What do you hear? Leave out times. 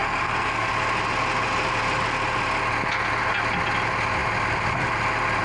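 Side-loading garbage truck's engine running steadily at idle, with scattered knocks and clatter from its lifting arm and the wheelie bins.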